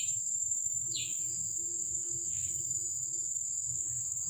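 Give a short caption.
A steady, high-pitched insect drone.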